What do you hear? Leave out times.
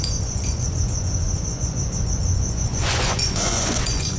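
Crickets chirping steadily in a night ambience.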